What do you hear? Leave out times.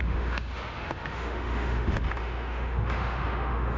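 Ice hockey skates carving and scraping on the ice in strides, with several sharp clacks of stick and puck at intervals.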